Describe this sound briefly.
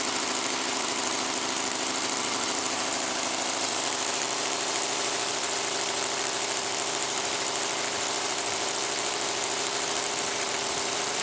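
ASP 400 five-cylinder radial model aircraft engine, converted from glow fuel to petrol, running with its propeller turning.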